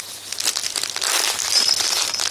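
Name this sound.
baby toy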